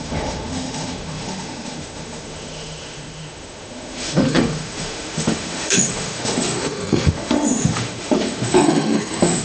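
1960s KONE traction elevator car running with a steady low hum. About halfway through come a series of loud clunks and knocks with short high squeaks as the car arrives, the sliding doors open and people step out.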